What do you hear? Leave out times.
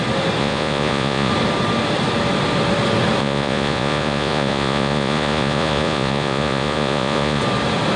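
Steady cabin noise of a J-AIR Embraer 170 in flight on approach, heard from a seat by the wing: a broad rush of airflow and GE CF34 turbofan noise. Two steady tones run through it, a mid-pitched hum and a fainter, higher whine.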